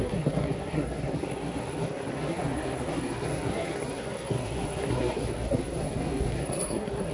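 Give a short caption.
Motorbike engine running steadily with road noise, heard from the moving bike.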